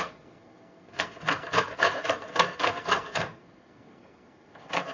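Lemon rubbed in quick strokes across the shredding side of a metal box grater, rasping about four times a second, shredding off the yellow peel. The strokes start about a second in, pause for over a second while the lemon is turned, and start again near the end.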